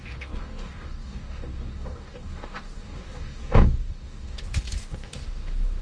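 Handling noises at a wooden work table while a small tube is squeezed over a line-wrapped branch lure: light clicks and rustles, with one loud thump about three and a half seconds in, over a low steady rumble.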